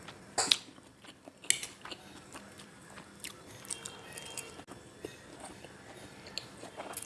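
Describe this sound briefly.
Close-miked eating of chow mein: scattered clinks and scrapes of a fork and plate.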